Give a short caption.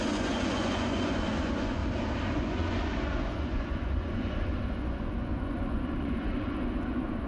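Twin-engine widebody jet airliner, a Turkish Airlines Airbus A330, taking off at full thrust. The engine noise grows steadily louder as it rolls, lifts off and climbs past.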